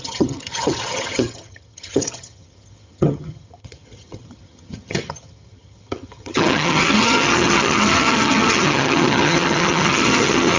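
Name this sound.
blender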